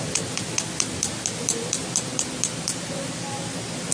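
A run of about thirteen sharp, evenly spaced clicks, roughly four a second, stopping about three seconds in.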